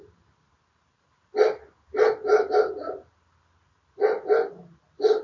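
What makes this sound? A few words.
dog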